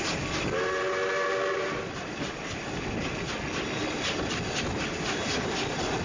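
Steam locomotive 621's whistle sounding one blast of about a second and a half, over the steady clatter of the moving train, its carriage wheels clicking over rail joints.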